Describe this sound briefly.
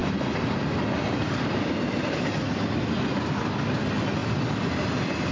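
Double-stack intermodal train's loaded well cars rolling past: a steady, loud rumble of steel wheels on the rails with a continuous clickety-clack.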